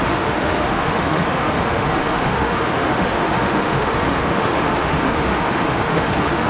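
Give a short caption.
Ambient recording of steady rain: an even hiss with scattered faint ticks of drops.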